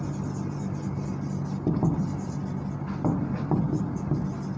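Marker pen writing on a whiteboard, a few short strokes standing out, over a steady low hum.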